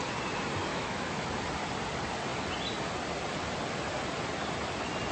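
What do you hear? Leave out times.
Shallow rocky river rushing through rapids: a steady rush of white water.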